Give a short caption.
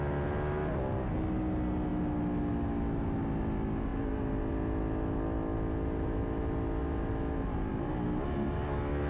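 Ducati 1199 Panigale's L-twin engine through a Vandemon titanium undertail exhaust, under way at highway speed.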